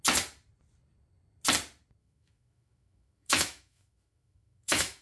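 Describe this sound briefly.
Pneumatic upholstery staple gun firing staples one at a time to fasten a vinyl seat cover.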